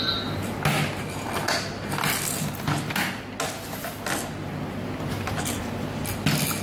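Hard plastic clacks and knocks from a VTech Turn and Learn Cube baby toy being turned over and its parts handled, including the rotating letter blocks. The knocks are irregular, about eight of them, and the loudest comes near the end.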